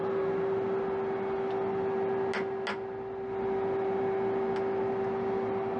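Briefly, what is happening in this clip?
Steady machine hum with one constant mid-pitched tone, over which a hex key clicks sharply against a knurling tool holder in a CNC lathe's turret as it is tightened and adjusted.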